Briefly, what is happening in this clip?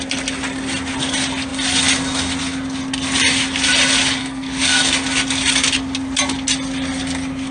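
Rustling, scraping and small irregular clicks of a wiring harness and hands being worked along a dump truck's frame, over a steady low hum.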